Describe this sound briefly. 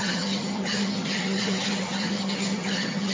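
A metal spoon stirring chocolate cake batter in a stainless steel mixing bowl: a steady run of scraping and small clinks against the bowl's sides, with a few louder knocks. A steady low hum sits underneath.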